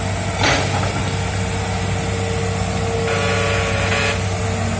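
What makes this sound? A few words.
excavator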